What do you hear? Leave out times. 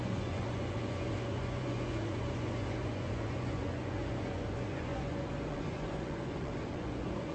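Rotary drum bagasse dryer and its feed conveyor running: a steady mechanical drone with a strong low hum under a noisy rumble of the turning drum and machinery.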